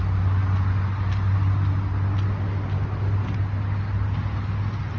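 Footsteps on a paved walkway, about one every half second, over a steady low hum that eases off near the end.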